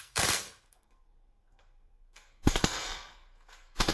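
Crosman A4-P CO2 air gun firing: a single sharp shot about half a second in, then two quick strings of several shots, around three and four seconds in.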